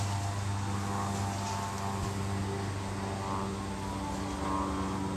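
A steady mechanical drone, a low hum with several pitched tones above it like a motor or engine running; the higher tones shift and grow a little louder near the end.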